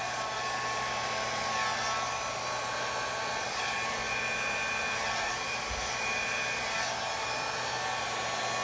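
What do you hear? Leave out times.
Handheld hair dryer running steadily with a faint steady whine, blowing wet acrylic pouring paint across a canvas.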